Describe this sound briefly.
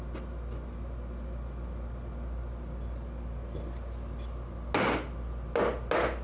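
Soft-faced mallet tapping the cast end bell of an electric motor to seat it on the housing.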